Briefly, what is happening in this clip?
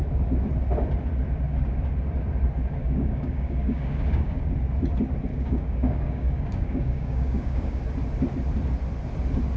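Steady low rumble of a class 350 Desiro electric multiple unit on the move, heard from inside the passenger saloon, with a few light knocks from the track.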